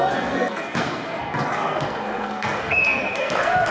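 Sports-hall ambience: people's voices chattering and a ball knocking several times as it is hit and bounces on the hall floor.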